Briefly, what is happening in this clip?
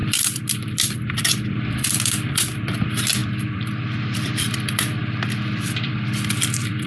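3D puzzle pieces being popped out of a die-cut card sheet by hand, giving irregular sharp clicks and snaps. A steady low hum runs underneath.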